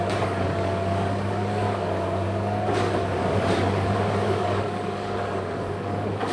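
Railway ballast tamper running, its engine and hydraulics giving a steady drone with a held whine, broken four times by brief sharp strokes as the tamping heads drive their tines into the ballast.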